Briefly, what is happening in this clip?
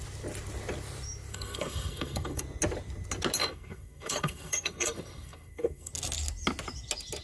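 Metal clicks and clinks from a wrench working the nut on top of the front shock absorber mount, coming in irregular bursts.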